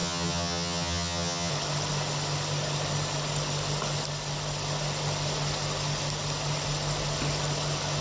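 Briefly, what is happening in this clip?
Olive oil sizzling steadily around potato sticks deep-frying, with faint scattered crackles. The potatoes are nearly cooked and the heat has been turned up to crisp them. A steady low hum runs underneath.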